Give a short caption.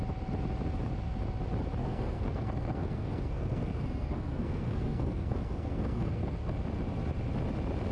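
Loud, steady wind rumble on a GoPro microphone riding a Suzuki M50 cruiser motorcycle at steady road speed on a very windy day, with a faint steady whine beneath it.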